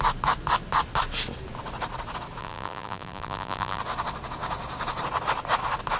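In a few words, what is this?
pencil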